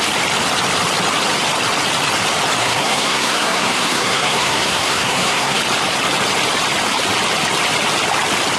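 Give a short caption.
Waterfall: a steady, unbroken rush of water, hissy rather than deep, with no change over the whole stretch.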